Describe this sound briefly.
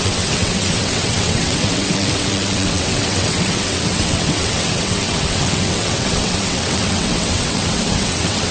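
Waterfall: water falling down a rock face and splashing below, making a loud, steady, even rushing hiss.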